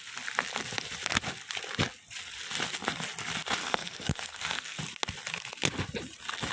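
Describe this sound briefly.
Plastic packaging crinkling and rustling as it is handled and pulled open, in dense, irregular crackles.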